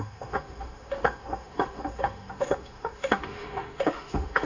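Light, irregular clicks and rubbing, about three a second, from a gloved hand threading a new oil filter onto the engine and turning it snug.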